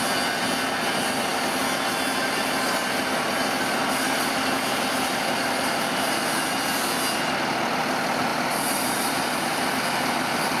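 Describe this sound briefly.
Hook-lift truck's diesel engine running steadily while its hydraulic hook arm raises.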